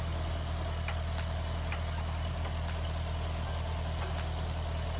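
John Deere 50G compact excavator's diesel engine idling steadily, a loud, even low hum.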